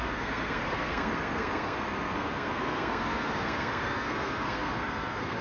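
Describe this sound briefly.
Steady road traffic noise from cars and buses driving along a multi-lane city road, an even rush with no single vehicle standing out.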